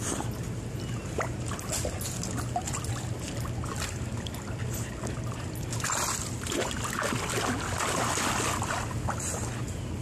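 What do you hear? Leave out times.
Dogs swimming and paddling in a swimming pool, with water sloshing and splashing.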